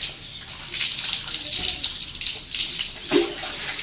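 Water splashing and running during a dog's bath, a hissing splatter onto a soapy Doberman puppy and the wet floor, with a louder splash a little past three seconds in.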